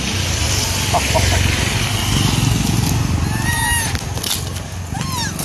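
Steady low street rumble with two short, high, rising-and-falling animal calls, one a little past halfway and one near the end. A sharp knock comes between them.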